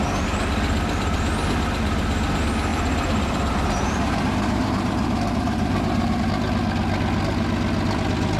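Turbocharged race car engine idling steadily with a fast, even pulse.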